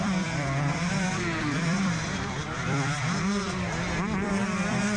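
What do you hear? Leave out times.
Several 125cc two-stroke motocross bike engines running together, heard from a camera mounted on one of the bikes. The throttles are blipped and feathered constantly, so the engine pitches keep rising and falling over one another.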